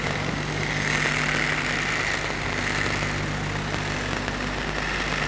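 Electric toothbrush converted into a drawing pen, its small motor buzzing steadily while it draws on paper, swelling about half a second in and again near the end.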